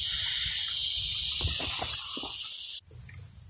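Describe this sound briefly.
A steady high-pitched chorus of insects shrilling in the trees.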